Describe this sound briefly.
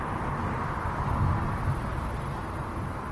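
Thunderstorm and car ambience: a steady rushing noise.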